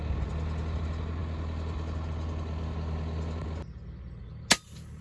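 A tractor engine running steadily in a low hum, cut off abruptly. About a second later comes a single sharp crack, the shot of a suppressed FX PCP air rifle.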